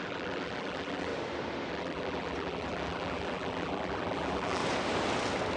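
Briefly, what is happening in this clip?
Airbus A321neo jet engines on landing approach.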